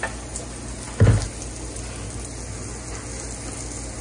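Pancake batter sizzling steadily on a hot pan, with a single dull thump about a second in.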